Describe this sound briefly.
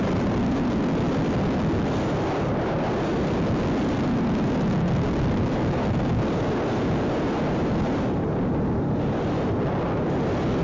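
Husqvarna Vitpilen 701's single-cylinder engine running under way, its revs rising and falling repeatedly through the bends, with wind rushing over the microphone. Loud throughout.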